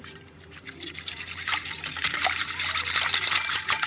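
Wire whisk beating soya milk powder mixture in a stainless steel bowl: fast, continuous wet swishing with the wires clicking against the metal, building up from about a second in.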